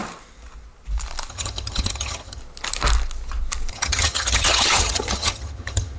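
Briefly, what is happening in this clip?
Plastic wrapping of a 2019-20 Upper Deck Series Two hockey card box and its packs being torn open and crinkled: a continuous rustle broken by sharp tearing bursts.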